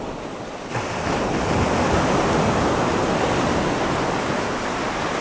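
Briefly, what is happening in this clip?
Low waves breaking and washing up a sandy, boulder-strewn shore.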